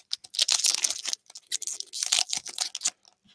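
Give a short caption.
Plastic trading-card pack wrappers crinkling and tearing in irregular bursts as Prizm football mega box packs are handled and opened.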